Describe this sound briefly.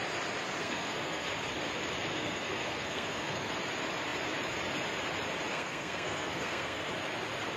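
Heavy hail falling steadily, a dense hiss of hailstones striking a lawn and paved ground.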